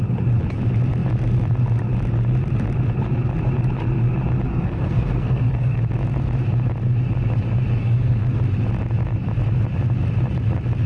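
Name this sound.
wind noise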